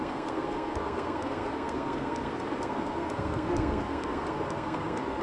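Someone chewing a mouthful of trail mix with hazelnuts and dried berries, mouth closed: small regular crunches about three a second over a steady background hiss.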